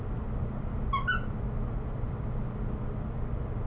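A toy squeaker inside a plush pony, squeezed about a second in: two short high squeaks in quick succession, the second higher than the first.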